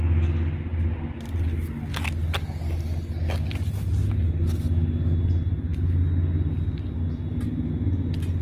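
Ford Coyote 5.0 V8 in a Factory Five Cobra replica idling steadily through its side exhaust, a low, even note. A few light clicks come through about two and three seconds in.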